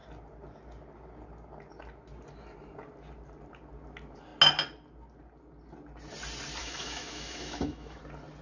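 A sharp clink of dishware about halfway through, then a tap running for about a second and a half, stopping suddenly with a knock. A low steady hum sits underneath.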